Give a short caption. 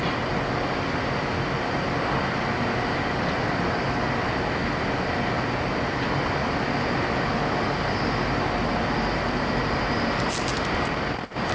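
Antonov An-124's four D-18T turbofan engines running steadily.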